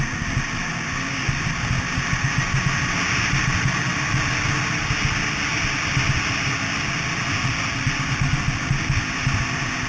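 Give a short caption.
Snowmobile engine running steadily as the machine rides along a snow trail, heard from on board, with frequent irregular low thumps.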